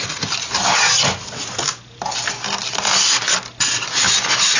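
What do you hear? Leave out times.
Styrofoam packing and plastic wrap scraping against a cardboard shipping box as a sewing machine is slid out.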